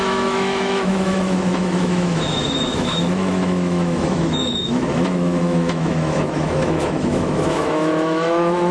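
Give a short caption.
Alfa Romeo race car engine heard on board at racing revs. Its pitch climbs through each gear and drops sharply at every upshift and under braking, over and over.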